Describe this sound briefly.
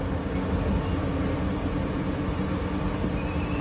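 Steady outdoor din of street traffic and construction machinery, with a few faint short high-pitched tones.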